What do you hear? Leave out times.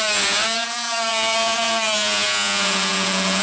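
TackLife 12-volt cordless oscillating multi-tool sawing lengthwise through a thick wooden block.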